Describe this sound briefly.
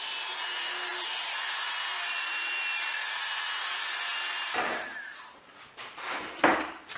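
Corded power tool held in a vertical guide stand, boring into an MDF board.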